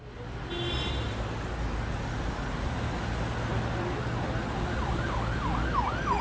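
City street traffic noise with a steady low rumble. An emergency-vehicle siren yelps in rapid up-and-down sweeps, about three a second, from about four and a half seconds in. A brief high beep sounds about half a second in.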